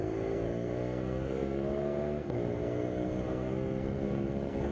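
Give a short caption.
Small motorcycle with a straight-pipe exhaust, a ram-air intake and a carburettor re-jetted to a 180 main jet and 52 pilot jet, running at low throttle.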